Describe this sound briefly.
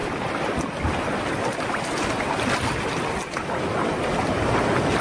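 Choppy sea water slapping and splashing against a sea kayak's hull and bow, with wind buffeting the microphone; a steady, loud wash of noise with irregular splashes.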